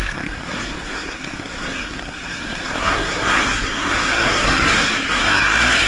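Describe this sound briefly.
Dirt bike engine being ridden hard, revving up and falling back again and again through the gears, with rattles and clatter from the bike.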